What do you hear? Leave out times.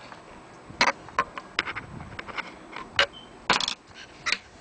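A handful of sharp, irregular clicks and knocks.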